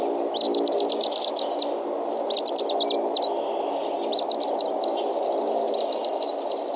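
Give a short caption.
Small songbirds singing around the nest, short bursts of rapid high trills repeated again and again, over a steady low hum.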